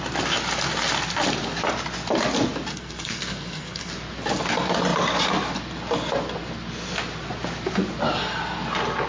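A cardboard trading-card box being unwrapped and opened by hand, with scattered light clicks, rustles and crinkles of plastic wrap and cardboard.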